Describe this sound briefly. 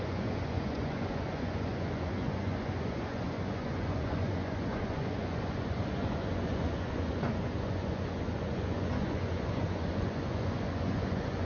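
Sea surf breaking and washing up a sandy beach, a steady even rush.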